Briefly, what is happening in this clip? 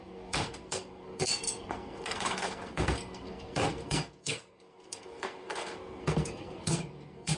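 Hammer striking a steel-spoked aluminium bicycle rim to knock out rusted, seized spokes.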